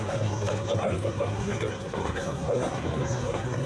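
Indistinct voices talking, over a steady low hum.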